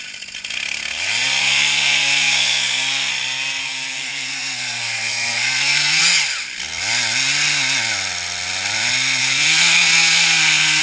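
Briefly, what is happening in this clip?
Two-stroke chainsaw cutting into the trunk of an oak, its engine note dipping and recovering as the bar bites under load. It eases off to a lower, quieter note a few times between cuts.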